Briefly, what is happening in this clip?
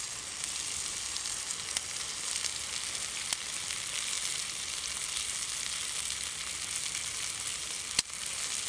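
Food sizzling steadily in a pan, slowly growing louder, with a few sharp pops.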